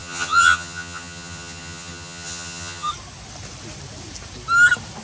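Infant macaque giving short, high, arched cries, about five of them, a pair near the start, one faint one midway and a pair near the end: the distress calls of a baby monkey left alone by its mother.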